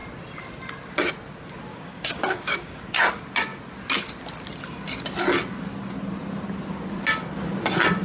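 Metal ladle knocking and scraping against a large aluminium wok while stirring a soupy stew: about fifteen irregular clanks.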